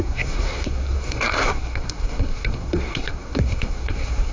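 Lever-action grease gun being pumped into a grease fitting on an outboard motor: a run of sharp clicks from the lever, a few a second and unevenly spaced, with a short hiss about one and a half seconds in.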